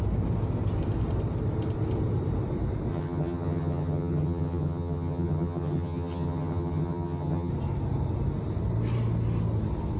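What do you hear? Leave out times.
Steady engine and road rumble of a moving motor vehicle, heard from inside the cabin.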